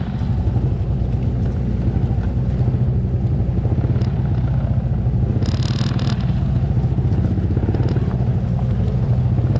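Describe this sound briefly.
Log truck's engine labouring slowly through deep mud, a steady low drone. Several short high-pitched squeals come and go over it.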